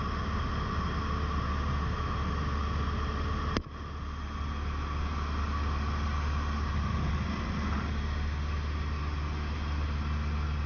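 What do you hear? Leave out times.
Cessna 152's four-cylinder Lycoming piston engine and propeller running steadily in flight.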